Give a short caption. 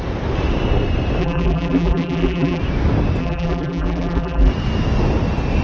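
Steady roar of wind buffeting the microphone mixed with surf breaking below, with faint high whistling tones coming and going over it.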